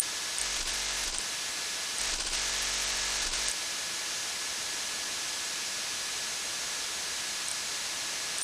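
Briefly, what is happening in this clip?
Pure sine-wave test tone at 10,203 Hz, a single high-pitched whistle held steady without change.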